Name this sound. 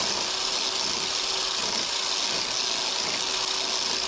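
power scraper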